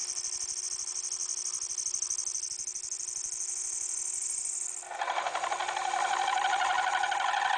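Cobalt parting tool cutting into spinning aluminum on a Taig lathe, squealing as it cuts. The high squeal drops abruptly to a lower, fluttering chatter about five seconds in and grows louder toward the end.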